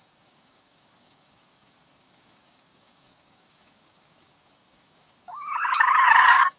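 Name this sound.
rooster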